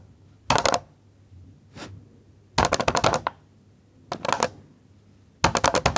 Sound effects > Objects / House appliances
Sharp, assertive mouse clicks with a punchy, aggressive attack. This is one of the several freebies from my Random Foley | Vol.5 | Peripherals | Freebie pack.